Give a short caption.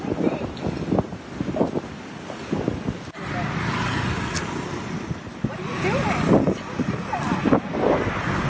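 A woman's voice making exclamations, including a few drawn-out rising-and-falling calls, over wind buffeting the microphone and surf breaking.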